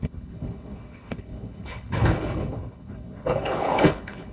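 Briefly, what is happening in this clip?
Kitchen clatter: a handful of separate knocks and thuds.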